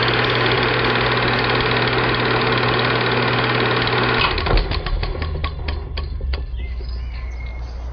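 Film projector running with a steady mechanical whirr and hum, then switched off about four and a half seconds in: a click, then a clatter of ticks that slows and fades as it runs down.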